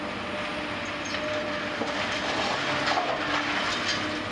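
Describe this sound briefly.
Caterpillar demolition excavator working, its engine and hydraulics running steadily with a held drone while the crusher jaws break reinforced concrete, with continual crunching and clattering of falling rubble.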